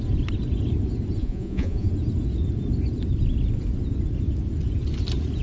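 Wind buffeting the microphone, a steady low rumble, with faint bird chirps and a few light clicks over it.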